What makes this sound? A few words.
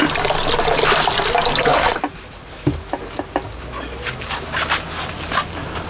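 water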